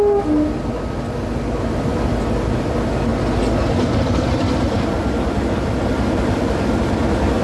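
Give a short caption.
Class 33 diesel locomotive's Sulzer eight-cylinder two-stroke engine idling steadily while standing.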